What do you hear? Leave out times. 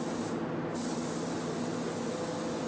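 Compressed-air paint spray gun hissing in long passes, the trigger let off briefly several times between strokes, over a steady low hum.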